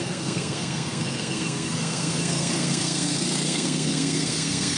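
A steady low motor drone, slowly growing louder, over a continuous hiss of background noise.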